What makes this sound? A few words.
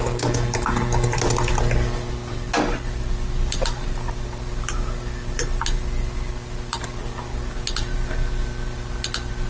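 computer keyboard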